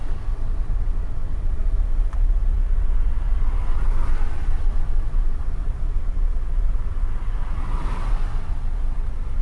in a traffic jam, while traffic is passing by regular on the parallel street
soundmap nrw - social ambiences and topographic field recordings
22 September